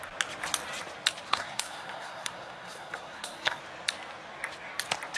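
Table tennis rally: the celluloid ball clicking off the table and the players' rackets in quick, irregular succession, two to three hits a second.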